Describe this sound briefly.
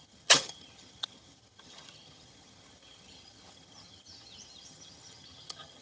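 Ferrocerium (ferro) rod struck with a steel striker over a tinder bundle.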